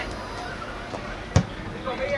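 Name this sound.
football kick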